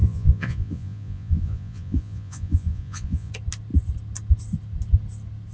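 Trading cards being picked up off a wooden tabletop and stacked in the hand: repeated light taps and brief papery slides, over a steady low hum.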